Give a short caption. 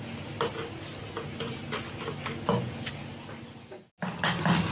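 Metal spoon tapping and clinking against the mouth of a bottle as baking soda is spooned in, a string of light scattered clicks.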